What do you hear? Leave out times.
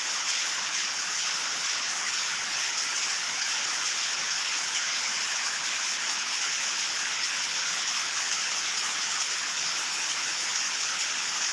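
Steady, even din of many powerlooms running together in a weaving shed, their clatter blended into a constant hiss-like noise with no single beat standing out.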